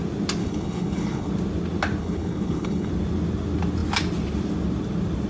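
Hot glue gun and glue stick being handled while the jammed stick is cleared and the gun reloaded: a few short plastic clicks, the loudest about three and a half seconds in, over a faint steady hum.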